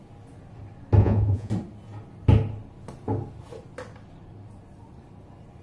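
Kitchen knocks and clunks as containers and utensils are handled and set down on the counter: about half a dozen sharp knocks between about one and four seconds in, then only low room noise.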